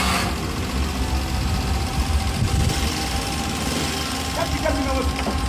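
Engine of a small minibus taxi idling, a steady low rumble.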